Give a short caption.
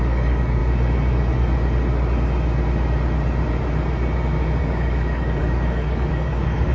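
Truck-mounted concrete boom pump's diesel engine and hydraulics running steadily as the boom is moved by remote control.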